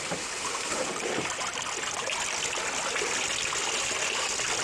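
Water from a pump's hose pouring into a plastic barrel, a steady splashing rush that grows slightly louder as the barrel starts to fill, with water beginning to trickle out at its base into the pool.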